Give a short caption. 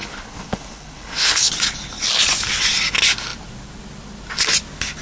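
Paper pages of a small hardcover book being turned by hand.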